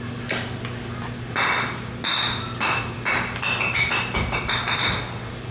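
A quick irregular run of about ten sharp clinks and knocks of tableware, some ringing briefly.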